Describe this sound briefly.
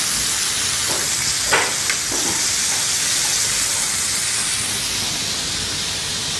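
Beef steaks and onion pieces sizzling steadily in a hot ridged grill pan: a continuous hiss of frying fat.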